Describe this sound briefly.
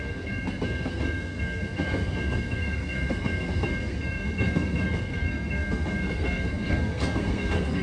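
Freight train of hopper wagons rumbling past with wheels clicking over the rails, while the level crossing's warning bell rings in a fast, steady pulse.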